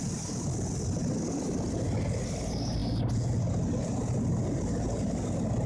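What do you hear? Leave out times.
Ford Tri-Motor's radial engines running steadily in cruise, a loud, even drone heard from inside the cabin.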